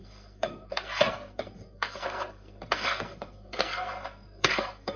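A plastic spatula scraping chopped vegetables off a plate into a glass mixing bowl: a run of irregular scrapes and knocks against the plate and bowl, with pieces dropping in.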